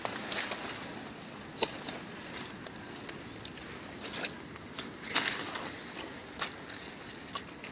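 Rubber boots squelching in soft, wet forest mud, one step after another at roughly one a second, some steps louder and splashier than others.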